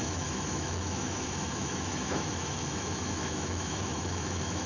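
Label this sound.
steamer pot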